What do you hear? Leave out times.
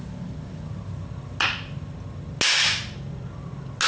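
OS 46AXII two-stroke model engine's crankcase rapped down onto a small wooden block, eight sharp knocks with a brief ring after each, to knock the ball bearing out of the case.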